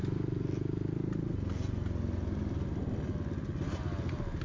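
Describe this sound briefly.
Dirt bike engine running at low speed, its revs rising and falling several times with the throttle.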